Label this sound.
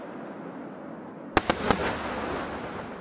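fireworks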